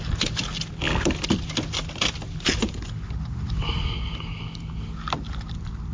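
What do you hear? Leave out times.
Scattered clicks, knocks and rattles of a small flounder being handled and unhooked in a rubber-mesh landing net on a plastic kayak, over a steady low rumble.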